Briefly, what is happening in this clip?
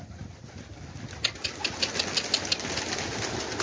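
Young domestic flying pigeons flapping their wings as they take off from and land on a rooftop.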